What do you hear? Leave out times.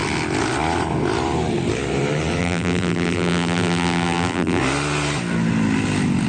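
Racing ATV quad engines revving hard, their pitch climbing and dropping again and again as the throttle opens and closes.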